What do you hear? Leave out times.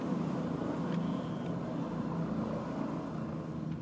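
Leonardo AW169 twin-turbine helicopter's rotors and engines as it climbs away after take-off, heard through window glass.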